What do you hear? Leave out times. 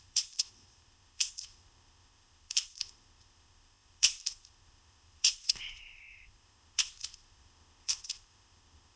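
American Lock combination padlock worked by hand while its dial is turned to try numbers for the last digit of the combination.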